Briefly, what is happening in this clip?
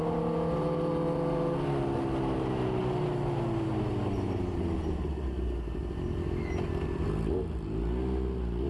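Motorcycle engine running in slow traffic, its pitch rising and falling with the throttle several times.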